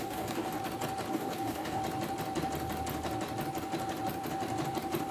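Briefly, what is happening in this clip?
CNY E900 computerized embroidery machine stitching a design at speed.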